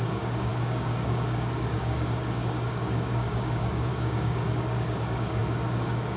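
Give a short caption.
A steady low mechanical hum with an even hiss, unchanging throughout.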